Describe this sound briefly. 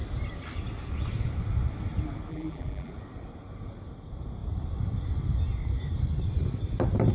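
Handling rumble and rustle around a metal slingshot.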